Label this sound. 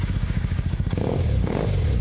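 motorcycle engine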